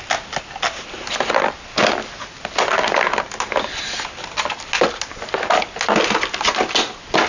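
A cardboard box and plastic packaging being handled, crinkling and rustling with irregular knocks and scrapes.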